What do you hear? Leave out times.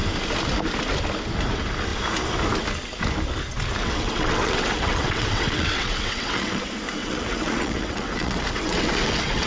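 Trek Remedy 8 full-suspension mountain bike descending a rough trail: steady tyre rumble with the bike's chain and frame rattling. Wind buffets the chest-mounted action camera's microphone throughout.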